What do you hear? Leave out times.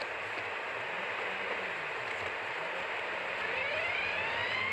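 Steady wind and road noise heard from inside a car in a snowstorm.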